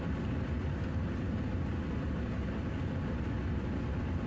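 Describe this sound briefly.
Boeing 787 Dreamliner's twin jet engines and airflow heard from inside the passenger cabin during the takeoff climb-out: a loud, steady rush of noise, heaviest in the low range, with a faint steady hum under it.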